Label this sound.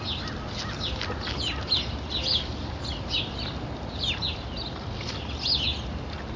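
animal chirps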